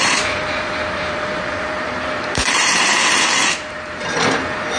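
Gasless flux-core MIG welding arc crackling in short bursts as the torch is triggered on aluminium plate with non-aluminium, gasless wire: a burst under half a second at the start, a sharp strike about 2.4 s in followed by about a second of arc, and a brief spit near 4.4 s. A faint steady whine runs underneath.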